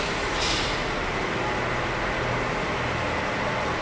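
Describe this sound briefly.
Steady din of wood-panel factory machinery running, a constant mechanical hum made of several steady tones under a broad roar. Short hissing bursts come now and then.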